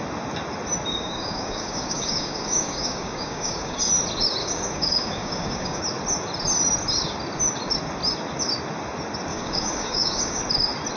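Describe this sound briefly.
Many short, high chirps from several small songbirds, scattered throughout over a steady background hiss of outdoor noise.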